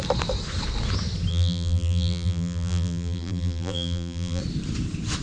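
Low, steady rumble and rustle close to the microphone as a hand strokes a cat's fur, with a few short, high bird chirps in the background.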